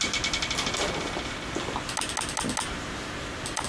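Computer mouse being used: a quick run of scroll-wheel ticks fading out over the first second, then sharp clicks, four about two seconds in and two more near the end.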